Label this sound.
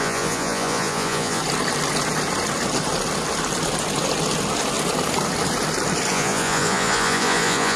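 water stream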